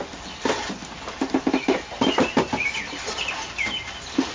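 Sawdust sliding and being shaken off a wooden board into a tin can, a run of irregular rustles and light knocks. Short bird calls chirp now and then in the background.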